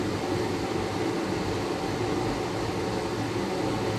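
Room tone: a steady low hum and hiss with nothing else happening.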